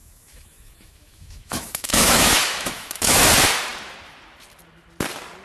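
Fireworks going off: a few small cracks about two seconds in, then two loud bursts about a second apart, each lasting over half a second before dying away, and a single sharp bang near the end.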